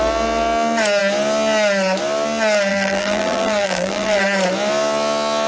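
Small brushed DC motor of a homemade chili blender running with a steady whine, its pitch sagging briefly several times as the blade bogs down on pieces of chili.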